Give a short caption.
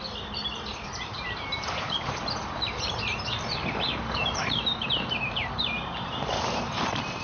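Small songbirds twittering in quick, varied chirps and trills, with a few brief rustles of a fabric weigh sling being opened and handled.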